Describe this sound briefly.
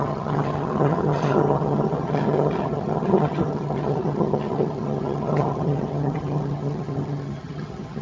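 Thunder rolling and crackling during a thunderstorm.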